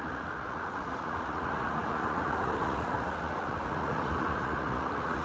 Sound effects > Vehicles
cars passing by near2
Busy traffic nearby on a wet highway road. Recorded in an urban setting in a near-zero temperature, using the default device microphone of a Samsung Galaxy S20+.
car, cars, road, traffic